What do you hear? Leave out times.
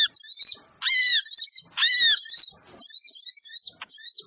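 Olive-backed sunbirds (sogon) chirping and twittering in rapid, high-pitched phrases with short breaks, a busy, noisy bird-lure call recording.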